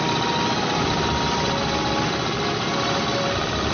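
Small single-cylinder engine of an old hand tractor running steadily, a fast, even chugging with no change in speed.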